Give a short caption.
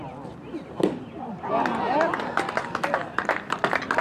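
Sharp cracks of a baseball in play.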